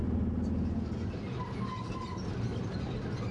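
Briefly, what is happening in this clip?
A moving vehicle.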